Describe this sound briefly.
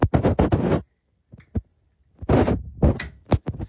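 Handling noise.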